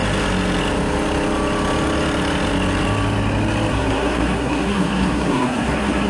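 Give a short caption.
Engines of roadworks machinery running steadily: a constant engine hum.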